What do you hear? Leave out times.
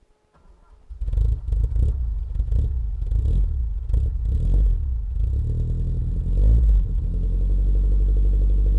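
Race-built four-cylinder engine of a first-generation 1981 Mazda 626 heard at its tailpipe.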